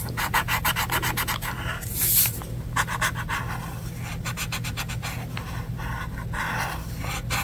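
Paper blending stump rubbing graphite into drawing paper in quick, repeated short strokes, faint, as the shading is blended and faded out.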